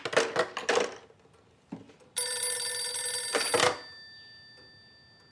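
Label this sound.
telephone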